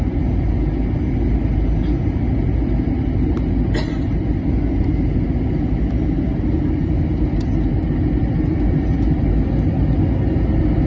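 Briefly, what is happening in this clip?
Cabin noise of an Airbus A321-200 airliner touching down and rolling out on the runway: a loud, steady deep rumble of engines, airflow and wheels.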